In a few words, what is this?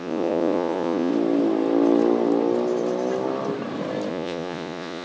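vehicle engine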